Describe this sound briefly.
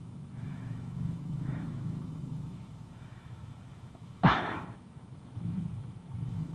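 Low rumble of a Honda ADV150 scooter ridden slowly through traffic, swelling a few times.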